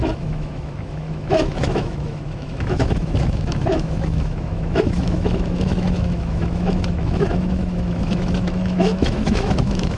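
A car's engine heard from inside the cabin, a steady drone that climbs slowly in pitch as the car gathers speed, then drops suddenly near the end. Thumps and rattles come from the suspension and cabin as the car rolls over a rutted, icy road.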